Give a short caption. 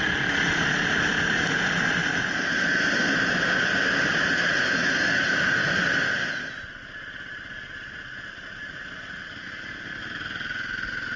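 Enduro motorcycle running while being ridden, heard from a helmet-mounted camera.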